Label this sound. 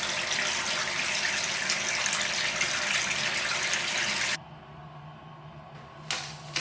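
bath tap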